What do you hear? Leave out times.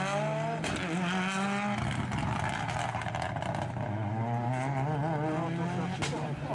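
Rally car engine revving hard through its gears, the pitch climbing and dropping again and again as it drives a twisty stage.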